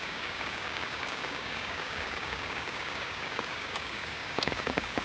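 Heavy monsoon rain falling steadily. From about four and a half seconds in, sharp, close drop hits join it and make it louder.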